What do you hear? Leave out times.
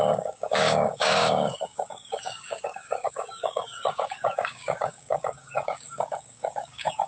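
Chickens clucking in rapid runs, broken by longer drawn-out calls, over a steady high-pitched whine.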